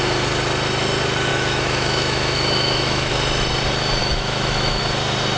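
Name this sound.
band sawmill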